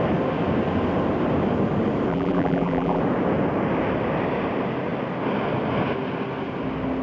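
Ocean surf breaking and washing up a sandy beach: a steady rushing of waves and foam, easing a little in the second half.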